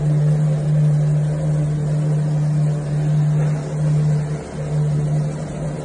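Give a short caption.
Ferrari FXX-K's V12 engine idling steadily, its note holding even with small wavers and no revving.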